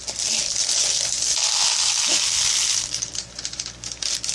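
Plastic jelly bean bag crinkling and rustling as it is handled, loudest for about a second and a half in the middle, with small clicks around it.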